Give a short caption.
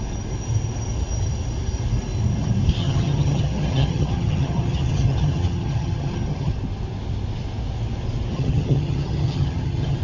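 Passenger railway coaches rolling past along a station platform: a steady low rumble of wheels on rail, with scattered metallic clicks and clinks from the running gear.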